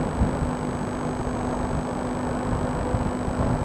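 Steady background noise: a low rumble and hiss with a faint steady hum, unchanging, with no distinct events.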